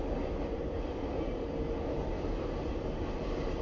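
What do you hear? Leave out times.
Regio 2n (Z 57000) electric multiple unit running at speed, a steady rumble heard from the driver's cab. A brief high tone and a few sharp clicks cut through it.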